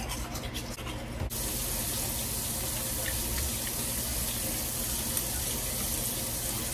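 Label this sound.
toothbrush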